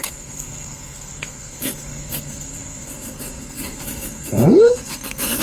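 A steady high-pitched chirring over faint hiss, with a few small clicks. About four and a half seconds in comes one short, loud squeal that rises in pitch.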